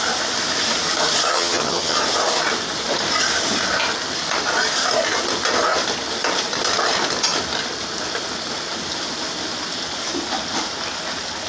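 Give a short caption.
Curry sauce sizzling in a pan with a steady hiss, the ghee and single cream just added. Now and then a metal utensil knocks against the pan, with a busy spell of stirring clatter from about a quarter of a minute in.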